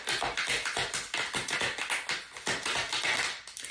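A tarot deck being shuffled by hand: a quick, irregular run of soft card clicks and taps that thins out near the end. The shuffle comes just before a clarifier card is drawn.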